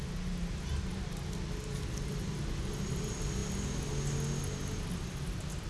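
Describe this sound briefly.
Steady low roar of an LPG gas burner firing under a large steel wok.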